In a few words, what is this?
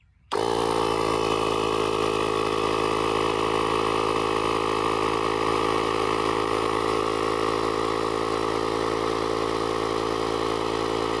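air compressor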